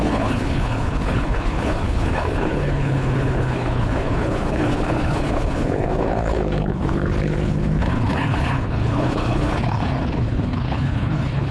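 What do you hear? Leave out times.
ATV engine running hard under the rider, its revs rising and falling as it is throttled and shifted along a dirt trail, with wind rushing over the camera microphone.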